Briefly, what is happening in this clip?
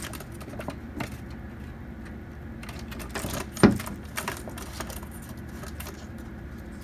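Pigeons pecking seeds off a windowsill: irregular sharp taps.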